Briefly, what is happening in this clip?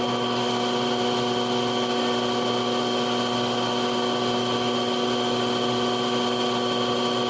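Shop Fox molder running steadily, its cutterhead milling a full-round profile into a curved wooden blank that is fed through by hand. The sound is a constant pitched machine drone over a broad hiss.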